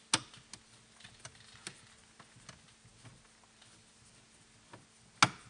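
Phillips screwdriver turning a screw out of a plastic dash panel: scattered faint ticks and scrapes, with a sharp click about half a second in and a louder one near the end.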